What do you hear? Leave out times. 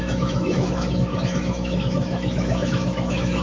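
Aquarium air bubbles rising and breaking at the water surface, a steady trickling and bubbling, over a constant low hum.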